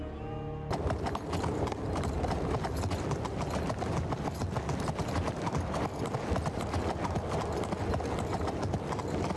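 Hooves of several horses clattering fast and densely, as a troop rides past at speed. It starts about half a second in.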